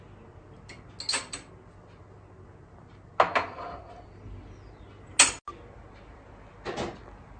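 Ceramic cups being set down on a cabinet shelf: a few light knocks and clinks a couple of seconds apart, one with a short ring.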